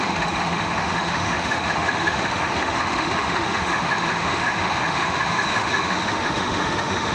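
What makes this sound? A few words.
truck engine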